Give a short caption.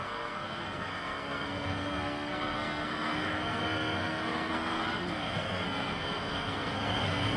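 Yamaha MT-15's 155 cc single-cylinder engine pulling hard through the gears. The note rises.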